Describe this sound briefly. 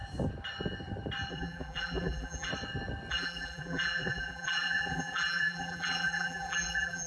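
NJ Transit multilevel commuter train pulling slowly into a station: low rumble and wheel knocks.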